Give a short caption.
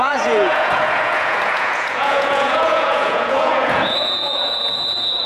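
Basketball bouncing on a wooden gym floor during play, with voices echoing in a large hall.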